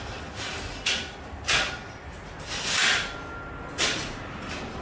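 Steel tubing clanking as a welded steel seat frame is set onto a steel-tube boat frame: about five sharp metal knocks, roughly one a second. The loudest, about three seconds in, leaves a brief metallic ring.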